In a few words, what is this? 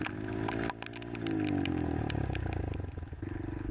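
motorcycle engine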